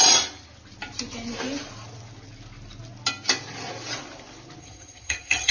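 A steel ladle stirring and scraping through curry in an aluminium pot while it is fried down (bhuna). There is a loud clank just after the start, then quieter stirring, and a few sharp clinks of the ladle against the pot in the middle and near the end.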